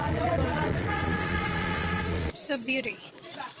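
A goat bleats briefly, a wavering call a little past halfway, after a loud steady rumble with indistinct voices cuts off abruptly.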